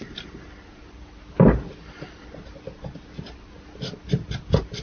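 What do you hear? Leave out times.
Small parts being handled and fitted on a RockShox Reba mountain bike fork on a wooden bench.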